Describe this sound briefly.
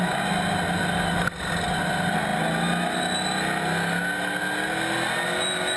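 Chevrolet Camaro race car's ZZ4 small-block V8 heard from inside the cockpit at racing speed, revs rising and falling through gear changes.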